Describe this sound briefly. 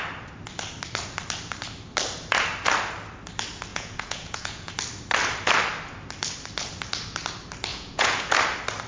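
Unaccompanied tap dancing: quick rhythmic runs of shoe taps and heel and toe strikes on a wooden dance floor.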